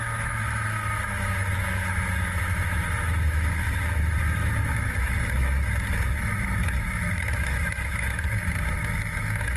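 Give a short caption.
Rotax two-stroke kart engine heard from on board at racing speed. Its pitch drops as it slows for corners and climbs again as it accelerates out, a few times.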